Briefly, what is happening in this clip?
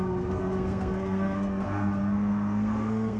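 Citroën ZX rally car's engine heard from inside the cockpit, running hard at high revs.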